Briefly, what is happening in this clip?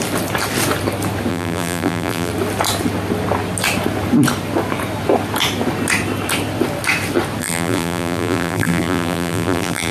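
Close-up mouth sounds of eating chicken curry and rice by hand: chewing with wet smacks and clicks, irregular and coming in runs.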